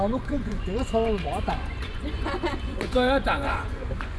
Yangpu Park, Shanghai - Walking through the park
Walking through the park, A group of middle-aged man playing cards, People are walking, In practice the trumpet whole person, Binaural recording, Zoom H6+ Soundman OKM II